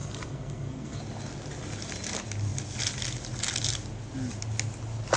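Yellow cellophane gift wrapping crinkling and crackling as it is handled and unwrapped, in irregular rustles with a sharp crackle at the start and another near the end. A steady low hum runs underneath.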